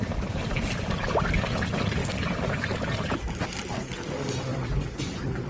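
Water trickling, with small clicks over it. About halfway through the sound changes abruptly and the top end drops away.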